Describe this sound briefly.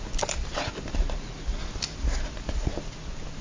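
Hands handling a sealed iPhone box and its packaging: quiet rustling with a few short crisp crackles and clicks.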